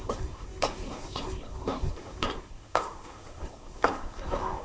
Sound effects > Human sounds and actions
Descent of the stairs in the library of the Faculty of Arts and Humanities at the University of Porto. The recording was made using a Tascam DR-40X recorder